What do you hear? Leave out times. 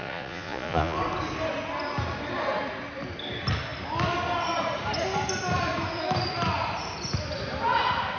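Basketball game on a hardwood gym court: the ball bouncing, players and spectators calling out, and a few short high squeaks, all echoing in the large hall.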